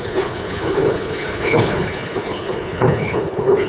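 Distant fireworks shells bursting: two booms, about one and a half and two and a half seconds in, the second the louder, over steady background noise.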